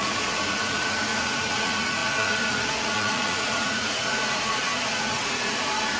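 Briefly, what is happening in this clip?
Steady machine hum with a hiss of air: several constant tones over an even whooshing noise from running equipment or ventilation, unchanging throughout.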